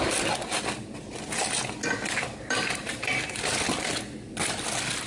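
Aluminium foil crinkling as it is pulled off a cooking pot, with irregular clinks of metal against the pot.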